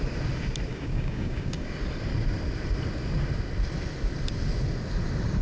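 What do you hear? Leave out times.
Wind buffeting the microphone over breaking ocean surf, a steady rumbling hiss, with a few faint sharp clicks scattered through it.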